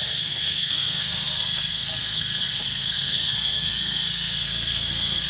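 Steady high-pitched drone of an insect chorus in tropical forest, with a steady low rumble underneath.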